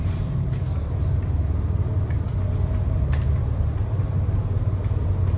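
Steady low drone of a passenger ship's engines and machinery heard inside a below-deck corridor, with a few faint taps.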